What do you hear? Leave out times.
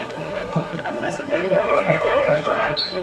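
Spectators and players talking and calling out at the side of an amateur football pitch, several voices overlapping.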